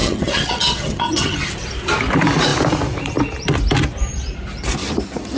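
Handling noises as cement is fetched: a steel bowl clinks and scrapes against a metal bucket and a woven plastic cement sack rustles. A few sharp knocks come a little under halfway through.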